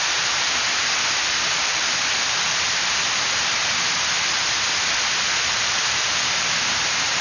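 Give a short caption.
Water pouring down a sloping concrete weir spillway into the pool below: a steady, unbroken rush with no change in level.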